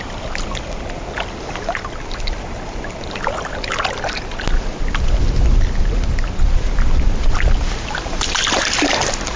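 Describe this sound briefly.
Wind buffeting the microphone in uneven gusts, with small clicks and handling noises.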